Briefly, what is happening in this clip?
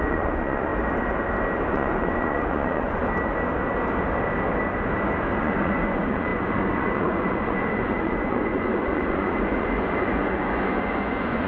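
Boeing 737-700's CFM56-7B turbofan engines at takeoff thrust during the takeoff roll and rotation.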